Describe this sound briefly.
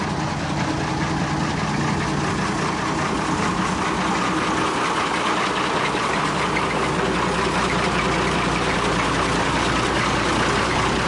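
A truck-mounted mobile crane's engine running steadily while it hoists a heavy engine column.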